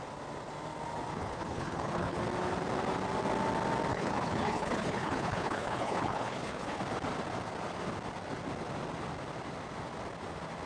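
Wind rush and road noise on the microphone of a Kawasaki Z1000SX at speed, with the inline-four engine note faintly rising in pitch as the bike accelerates. The sound swells to its loudest in the middle, then eases off.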